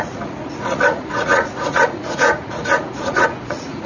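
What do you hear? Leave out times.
Kitchen knife slicing a red onion on a wooden chopping board.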